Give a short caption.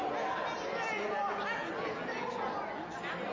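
Chatter of many people talking at once in a large hall, with a voice speaking Thai over it.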